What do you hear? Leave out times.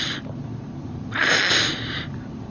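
A woman's breath in three unvoiced, breathy gasps and exhalations.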